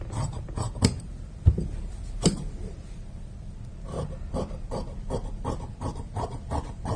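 Large tailoring shears cutting through blouse fabric on a table: a series of sharp snips, spaced out at first and coming faster in the second half.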